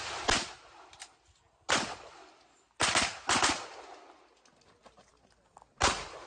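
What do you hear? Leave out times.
A shot timer's start beep.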